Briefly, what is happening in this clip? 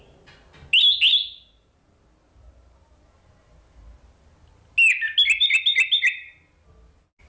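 Orange-headed thrush singing.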